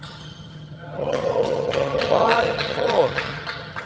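Table tennis ball clicking off rackets and the table in a rally, about three sharp hits a second, with voices shouting loudly from about a second in as the point is won.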